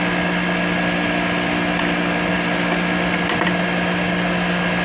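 Push buttons on an MPPT solar charge controller's front panel clicking: one press about two seconds in, then a quick double click about a second and a half later, over a steady low electrical hum.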